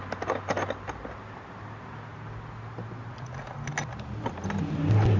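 Small metallic clicks and clinks as stainless Nylock nuts and fender washers are handled and started by hand on bolts inside a plastic Pelican case. A steady low hum runs underneath, and there is a louder low sound near the end.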